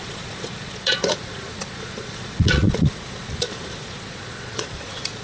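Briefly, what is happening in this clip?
Hot oil sizzling steadily as battered egg bondas deep-fry in a metal pan, with a wire spider skimmer scraping and clinking against the pan now and then.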